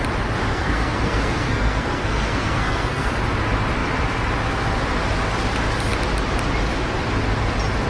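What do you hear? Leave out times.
Steady low engine rumble with a constant drone under an even wash of outdoor noise.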